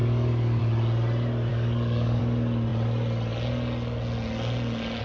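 Unimog truck's engine running steadily under load as it climbs a steep dirt hill, a deep even hum that fades slightly in the second half as the truck moves away.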